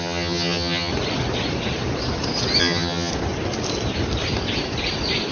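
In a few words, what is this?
bird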